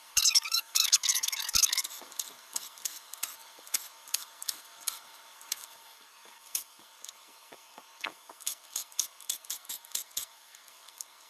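Cordless ratchet whirring in short trigger bursts for about a second and a half as it backs out 10 mm bolts on a hybrid inverter, followed by a long run of light metallic clicks and ticks, denser near the end.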